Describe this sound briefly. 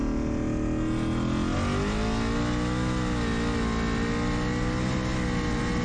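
Twin-turbo Mustang engine pulling hard under boost, heard from inside the cabin, on a first low-boost pass.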